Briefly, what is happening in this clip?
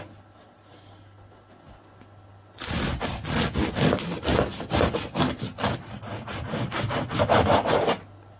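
A long knife sawing back and forth through the crust of a freshly baked wheat loaf on a plastic cutting board, cutting off slices.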